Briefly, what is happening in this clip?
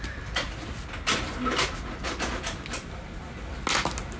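Scattered light clicks and taps of dot-marker pens being handled on a desk: caps pulled off and snapped back on, and pen tips dabbed on paper. A louder click comes late on.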